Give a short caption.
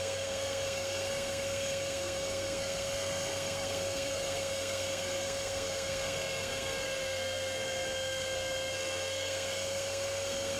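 Radio-controlled model airplane's motor and propeller whining at a steady, high pitch, very loud as heard from a camera mounted on the plane, with a rush of wind. The pitch dips and rises slightly a few times as the throttle changes.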